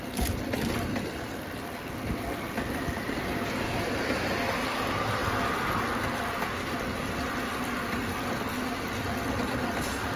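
Steady rolling and wind noise from a bicycle ridden along a paved path, with one sharp knock about half a second in.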